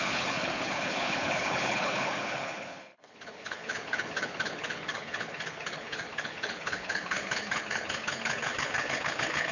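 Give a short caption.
Tractor engines in several back-to-back clips.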